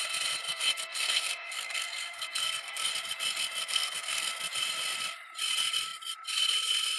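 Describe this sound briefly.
Metal lathe running with a steady high-pitched whine over a hiss.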